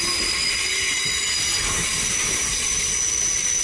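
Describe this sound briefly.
ScotRail Class 380 electric multiple unit pulling away from the platform. Its traction motors whine, rising in pitch as it gathers speed.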